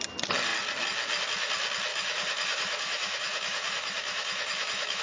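A couple of sharp clicks as the lead touches the starter, then the electric starter cranks the opposed-twin John Deere Gator engine over steadily with a fast, even pulsing. The engine turns but does not catch: its ignition coil gives no spark.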